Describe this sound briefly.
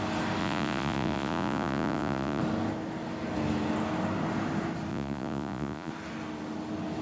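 Claas Tucano 560 combine harvester running while harvesting barley.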